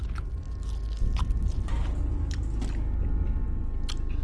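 Close-miked ASMR-style eating sounds: chewing with scattered wet mouth clicks and crackles, over a steady low rumble.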